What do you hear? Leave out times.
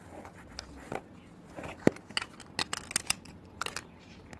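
Hands handling Lego pieces: a quick run of small plastic clicks and crinkling as a white window frame and a clear plastic panel are fitted together.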